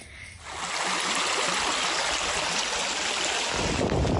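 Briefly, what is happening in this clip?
Wind on the microphone.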